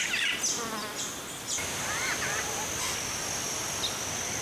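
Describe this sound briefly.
Brown treecreeper giving sharp single high calls.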